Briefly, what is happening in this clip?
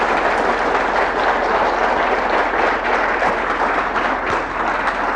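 Audience applauding.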